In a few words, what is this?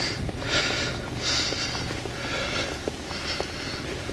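breathing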